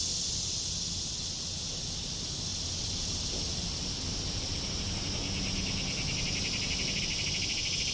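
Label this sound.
cicada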